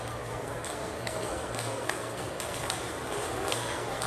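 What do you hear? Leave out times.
Table tennis balls clicking irregularly off tables and bats in a large hall, over a steady murmur and a low hum.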